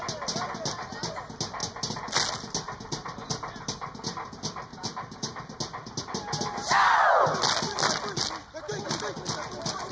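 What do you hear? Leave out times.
Seated group dancers in a Samoan siva keeping a fast, steady beat of claps and slaps, with short shouted calls that fall in pitch.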